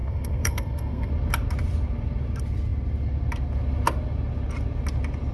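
Scattered light metallic clicks from an adjustable wrench working a nut on the skiving machine head's threaded adjusting rod, roughly one a second, the sharpest about three and a half seconds in. Under them runs a low steady rumble.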